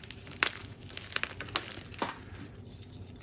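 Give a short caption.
Blocks of blue-dyed CAP gym chalk being crushed and crumbled by hand.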